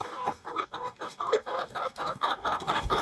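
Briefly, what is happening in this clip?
Chickens clucking at a basin of dry mash feed.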